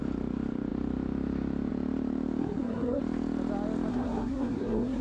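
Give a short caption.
Motorcycle engine running steadily under load, heard from the rider's seat.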